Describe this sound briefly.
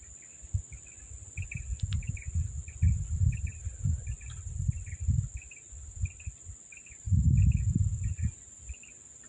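Riverside insect ambience.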